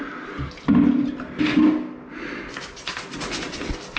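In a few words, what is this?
scrub brush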